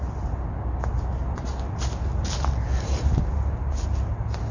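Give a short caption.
Footsteps through dry leaf litter, twigs and loose chalk stones.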